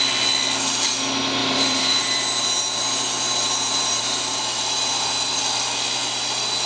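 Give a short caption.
Table saw running as plywood is fed through the blade for straight cuts.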